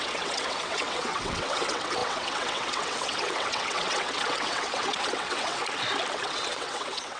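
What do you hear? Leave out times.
Stream running over rocks, a steady rush of water, with small clicks now and then.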